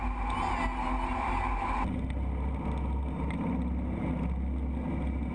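Jet boat running at speed: a loud rush of whitewater and spray, then about two seconds in the sound changes abruptly to a steady low rumble of the boat at speed on calmer water.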